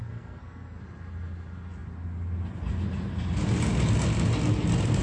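Cable car cabin in motion: a steady low hum, then a loud rumbling and rattling that builds from about two and a half seconds in and cuts off sharply at the very end.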